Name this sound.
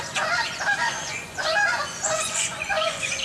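goose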